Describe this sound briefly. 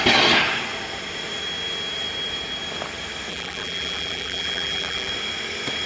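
Standing W-class 4-8-2 steam locomotive W934 with steam up, giving off a steady hiss with a faint whine.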